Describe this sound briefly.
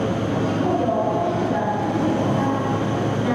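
Steady exhibition-hall background noise: a constant hum and hiss with a thin high whine, and voices of people talking in the distance.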